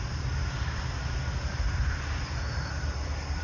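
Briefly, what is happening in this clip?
Rural outdoor ambience: a steady low rumble under an even hiss, with faint insects chirping in short repeated pulses.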